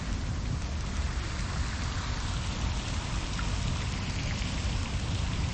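Water from an ornate bronze fountain's jets splashing steadily into its basin.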